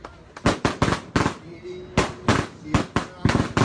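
Firecrackers going off: an irregular string of about a dozen sharp, loud bangs, starting just under a second in and continuing throughout.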